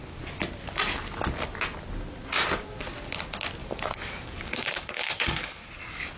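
A small fabric sports bag being handled: an irregular run of rustles, crinkles and sharp clicks, densest and loudest about four to five seconds in.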